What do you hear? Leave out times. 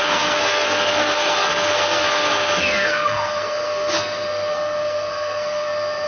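Table saw running and cutting a Swiss stone pine board.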